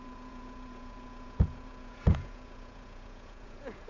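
Two heavy punches landing on a body, about two-thirds of a second apart, as part of a beating. Near the end, a man gives a few short laughs.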